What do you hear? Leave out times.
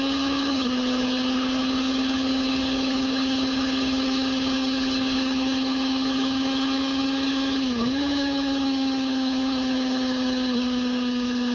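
Kawasaki ZX-10R's inline-four engine running hard at high revs in third gear, a steady high whine.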